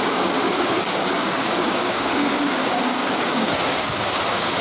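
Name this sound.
stream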